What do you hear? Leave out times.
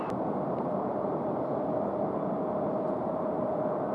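Jet airliner engines heard from a distance.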